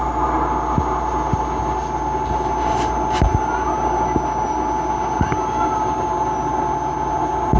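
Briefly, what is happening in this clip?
Steady background hum with a faint steady whine, broken by a few short sharp clicks.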